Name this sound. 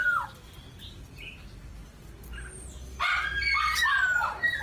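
dog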